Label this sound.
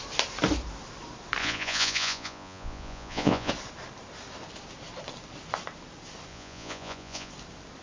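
paper rustling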